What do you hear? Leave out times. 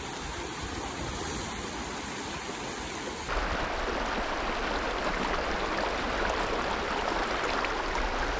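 Shallow hill stream rushing over rocks.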